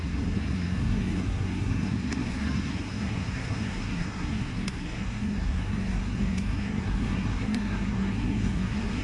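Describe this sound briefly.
Street ambience dominated by a vehicle engine running steadily, with a few sharp clicks scattered through it.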